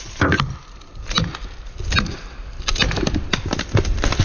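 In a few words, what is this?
axe on wedge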